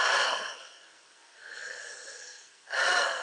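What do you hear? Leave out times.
A hiker's heavy breathing close to the microphone: slow, even breaths.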